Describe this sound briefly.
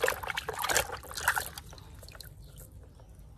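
A plastic toy animal being dunked and swished in a tub of muddy water.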